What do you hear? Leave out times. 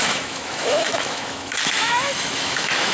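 A slalom racer's skis carving and scraping on hard snow.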